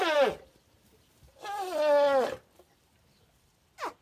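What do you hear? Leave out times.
Baby elephant calling.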